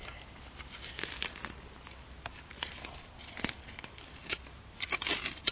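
Loose forest soil being dug and scraped while a buried target is uncovered: a run of scratchy crackles and soft clicks, thickest about four and a half seconds in.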